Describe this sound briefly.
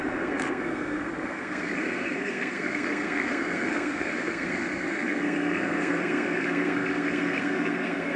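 1/16-scale radio-controlled model tanks running.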